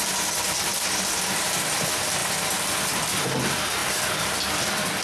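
Steady hiss of a pot of dumplings boiling on a lit gas burner, with soft knocks about three and a half and five seconds in as a wooden spoon stirs the pot.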